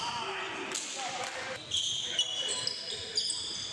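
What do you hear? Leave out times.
Basketball game in a gym: the ball bouncing on the hardwood court, sneakers squeaking sharply on the floor, and players calling out, all echoing in the large hall.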